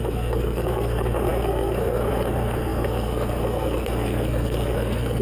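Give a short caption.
A steady low mechanical hum.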